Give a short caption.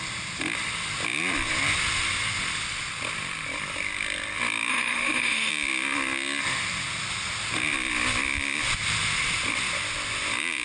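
Motocross dirt bike engine revving hard and backing off over and over.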